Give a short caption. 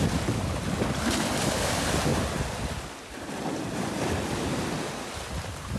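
Small waves washing in and draining over a pebble and seaweed shoreline, with wind buffeting the microphone in low gusts.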